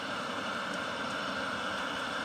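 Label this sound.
hand saw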